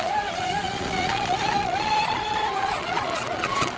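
Engine of a radio-controlled model racing boat running at speed on the water, a steady high whine whose pitch wavers up and down as the throttle and turns change.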